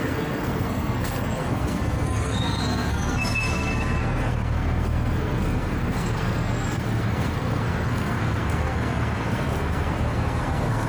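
Steady road traffic noise, a low even rumble of passing cars, with a few faint brief high tones about three and a half seconds in.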